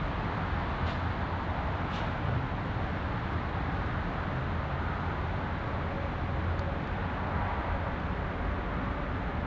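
Diesel locomotive running steadily, its engine noise holding an even level.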